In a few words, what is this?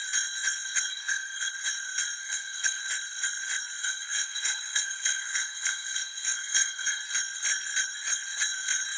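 sleigh bells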